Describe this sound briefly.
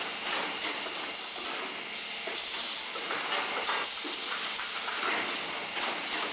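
Automatic brick-bag vacuum packing machine running.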